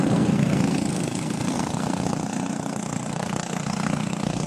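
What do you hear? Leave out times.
Several small go-kart engines running and revving as the racing karts pull away from the grid and drive off round the track.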